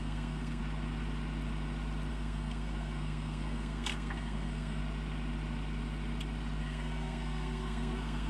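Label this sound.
tractor engine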